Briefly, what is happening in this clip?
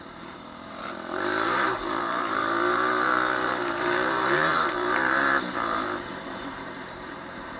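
Four-stroke single-cylinder dirt bike engine ridden off-road, pulling hard in three long surges of throttle. The pitch wavers and rises through each pull, and the engine eases off between them.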